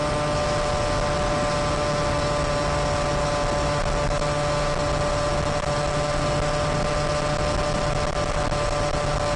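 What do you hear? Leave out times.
Moped engine running steadily at an unchanging pitch while riding, over a constant rushing noise.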